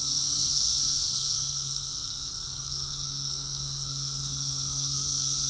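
Chorus of Brood X periodical cicadas: a loud, steady, high-pitched drone that swells slowly, loudest about half a second in and again near the end.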